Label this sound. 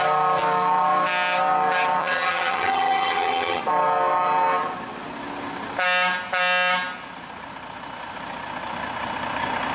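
air horn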